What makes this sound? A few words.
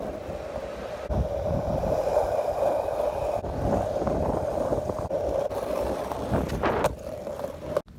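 skateboard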